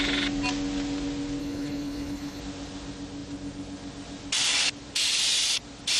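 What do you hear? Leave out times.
A film computer terminal's data-readout effect.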